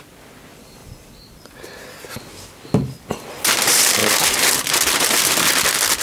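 Aluminium foil crinkling and crackling as a foil parcel is gathered and folded shut, starting about halfway through, after a single knock.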